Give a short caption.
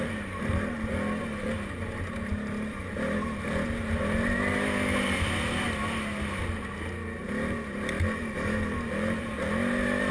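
Can-Am Renegade 800 XXC ATV's V-twin engine running under load, its revs rising and falling over and over as it is ridden. Four sharp knocks cut through.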